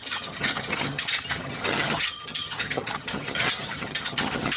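Small horse-drawn wheeled lorry rolling along behind a Clydesdale in shafts, its hollow metal shafts and harness rattling and knocking irregularly.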